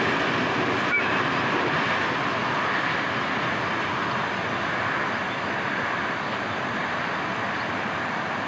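A freight train running away along the track, its rumble fading slowly into a steady distant hiss. A brief high chirp about a second in.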